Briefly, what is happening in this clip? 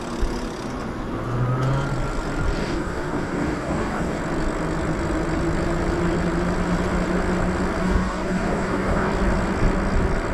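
Electric bike motor whining while riding.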